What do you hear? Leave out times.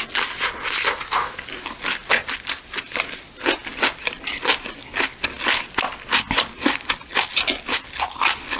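Close-miked eating: rapid wet chewing clicks and smacks of a mouth working through barbecue meat in a soft bun.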